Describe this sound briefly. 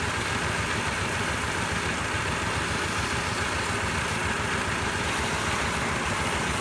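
Motor-driven wood lathe running steadily while sandpaper is held against the spinning turned wooden spindle, an even, unbroken machine noise.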